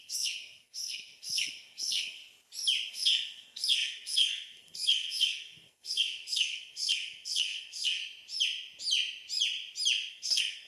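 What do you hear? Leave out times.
A chicken chick peeping without pause, in short, high calls that slide down in pitch.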